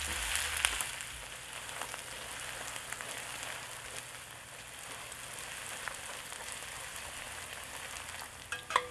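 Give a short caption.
Sliced onions frying in hot vegetable oil in a stainless steel wok.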